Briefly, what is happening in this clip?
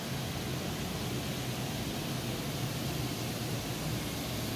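HOMAG Optimat BOF 311 CNC router-machining centre running a job on a wooden panel: a steady, loud mechanical noise of spindle, gantry drives and dust extraction.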